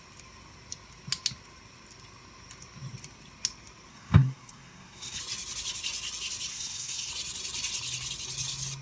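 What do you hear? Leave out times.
A stiff bristle brush scrubbing a rusty knife blade under a thin stream of tap water in a sink. The scrubbing comes in three spells.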